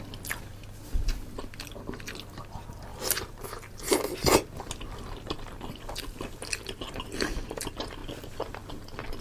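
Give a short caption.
Two people chewing and biting food close to the microphone, mostly boiled pork leg and rice, with irregular clicks and crunches throughout.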